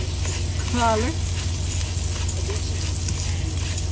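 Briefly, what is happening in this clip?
Rice and chopped peppers frying in oil in a pot while a spatula stirs and scrapes them: a steady light sizzle with scraping strokes, over a steady low hum.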